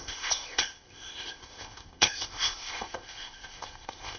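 Light, scattered clinks and knocks in a bowl, about half a dozen short sharp hits, as cut apple slices are put in and handled.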